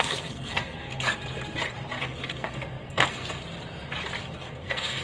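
Boiled carrots being mashed with a steel potato masher in a stainless steel colander: soft squashing strokes with irregular sharp metallic clicks and knocks.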